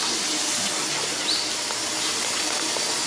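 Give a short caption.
Steady hiss with a few faint, short, rising high chirps and light clicks.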